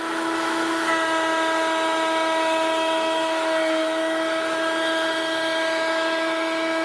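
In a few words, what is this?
router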